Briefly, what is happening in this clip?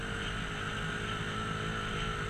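Yamaha YZF-R125 single-cylinder engine heard from the rider's seat.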